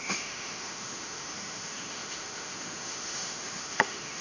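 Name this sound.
insects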